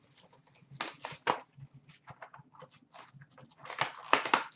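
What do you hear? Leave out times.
Hobby box of 2016-17 Upper Deck SP Authentic hockey cards being torn open and its packs ripped, with wrappers crinkling and cards handled: a run of short, irregular tearing and rustling noises with brief quiet gaps.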